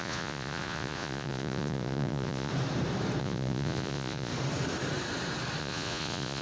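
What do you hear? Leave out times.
Heavy rain pouring steadily with rumbles of thunder rising and fading several times.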